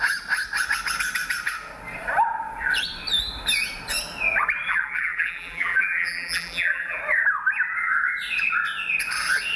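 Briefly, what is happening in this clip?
White-rumped shama singing: a long, varied run of clear whistles, slurred notes and rapid trills and chatters.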